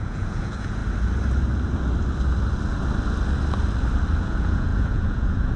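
Steady road noise from a car driving on wet pavement, with wind rushing over a microphone mounted outside on the car. A low rumble underlies a hiss throughout.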